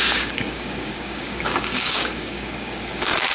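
Plastic packaging rustling and crinkling as parts are handled: bubble wrap and foil anti-static bags, with a cluster of sharp crackles near the end.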